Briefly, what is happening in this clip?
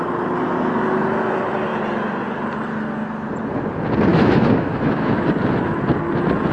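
Road noise of an electric scooter ride with traffic around.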